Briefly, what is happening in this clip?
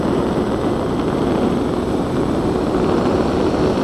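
Twin electric motors and propellers of a scratch-built Twinsurfer RC plane heard from its onboard camera.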